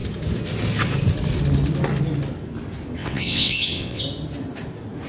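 Lovebirds chirping and flapping their wings inside an aviary, with a flurry of chirps about three and a half seconds in. A metal clank from the wire-mesh aviary door right at the start.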